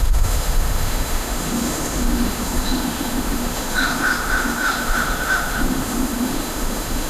Ambient sound of birds, dogs, and wind recorded at Hickory Hill Park in Iowa City. Recorded on H4n Pro.